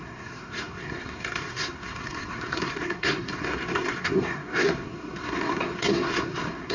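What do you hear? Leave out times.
Scissors cutting through a sheet of brown coloured paper, with irregular snips and the paper rustling and scraping as it is turned.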